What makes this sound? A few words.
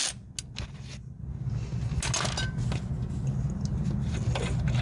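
impact wrench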